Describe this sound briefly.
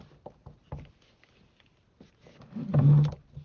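Gloved fingers rubbing and smearing wet acrylic paint across a canvas: soft, scattered rubbing noises.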